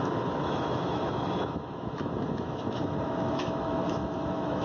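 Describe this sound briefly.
Steady background rumble with wind on the microphone.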